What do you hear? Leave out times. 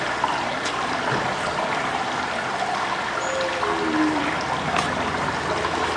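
Steady rushing of running water, like a stream, over a low steady hum, with a few faint short high chirps.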